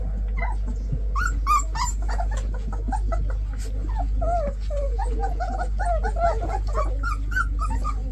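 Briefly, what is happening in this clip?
A litter of three-to-four-week-old puppies whimpering and squeaking.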